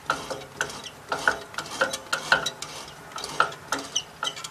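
Larger drill bit twisted by hand in a drilled bolt hole of a steam engine cylinder casting to deburr the hole edge. It makes short metal scraping clicks, unevenly spaced at about two or three a second.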